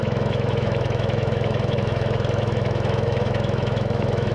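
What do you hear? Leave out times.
Small internal-combustion engine of a 7 1/4-inch gauge miniature railway locomotive running steadily as the train travels along.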